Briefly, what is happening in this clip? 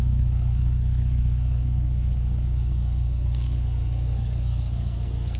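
Subaru Impreza WRX STI's EJ207 turbocharged flat-four idling steadily through a Genome aftermarket muffler, a deep low exhaust note.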